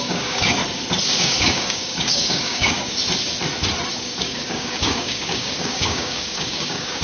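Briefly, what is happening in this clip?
A refrigerator evaporator fin stacking machine running: a dense clatter of rapid metallic knocks and a constant hiss.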